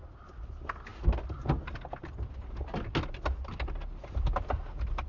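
Irregular clicks, taps and knocks from wires and plastic trim being handled and pushed through under a car's dashboard, with a few heavier knocks against the interior.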